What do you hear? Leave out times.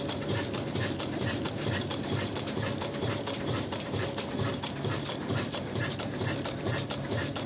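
Old black Ruston-type single-cylinder diesel engine running steadily under load, driving a wheat grinding mill through flat belts and a line shaft.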